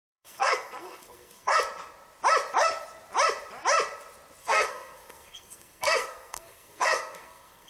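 A Belgian Malinois barking: about nine sharp, loud barks in an irregular rhythm, each dropping in pitch, with a single sharp click between two of them.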